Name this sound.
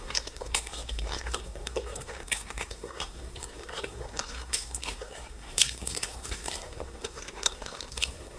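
eating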